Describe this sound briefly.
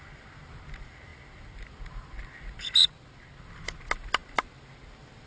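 Gun-dog training whistle giving signals to a retriever: one short, shrill blast.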